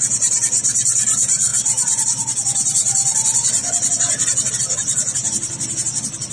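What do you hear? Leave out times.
Orange sketch pen (felt-tip marker) rubbing on paper in quick back-and-forth colouring strokes.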